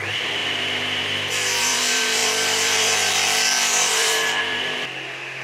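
Electric power tool spinning up and cutting into wood. A harsh high hiss sits over the motor's steady whine from about one and a half seconds in until about four and a half seconds in. After about five seconds the sound drops lower and quieter.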